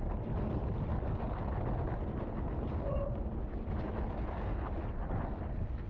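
Wind buffeting a bike-mounted camera's microphone as a mountain bike is ridden, a loud, steady low rumble with scattered short knocks and rattles from the bike.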